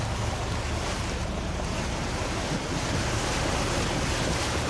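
Steady wind buffeting the microphone over the rush of sea water churning along the side of a moving boat's hull.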